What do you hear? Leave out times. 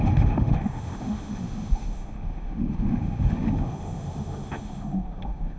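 A scuba diver breathing through a regulator underwater.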